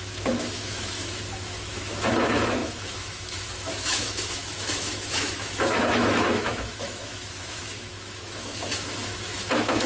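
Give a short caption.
Spaghetti frying in oil in a frying pan, sizzling steadily, while a wooden spatula stirs and scrapes through it in several short, scratchy bursts.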